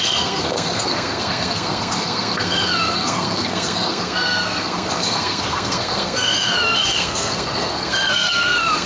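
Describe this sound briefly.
Ragdoll kittens mewing.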